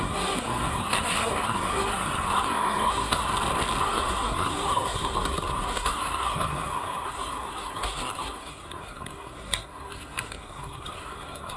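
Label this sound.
wind noise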